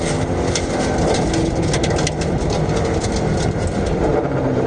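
Rally car engine pulling hard, heard from inside the caged cabin, its pitch wavering a little with throttle. Tyres on gravel, with frequent sharp ticks of loose stones striking the underbody.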